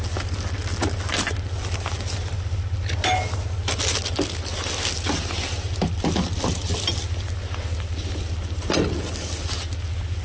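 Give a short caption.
Rummaging and stepping through a dumpster full of discarded household goods: scattered knocks, clinks and rustles as items are shifted.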